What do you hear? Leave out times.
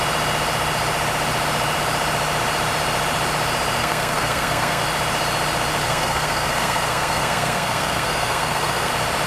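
Caterpillar 3516 V16 diesel engine of a Cat XQ2000 generator set starting from cold.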